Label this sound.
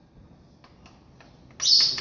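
stereo system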